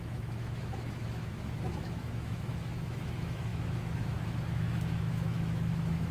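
Heavy rain falling steadily, with a steady low hum underneath.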